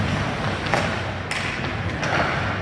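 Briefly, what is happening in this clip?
Ice hockey in play: skates scraping the ice.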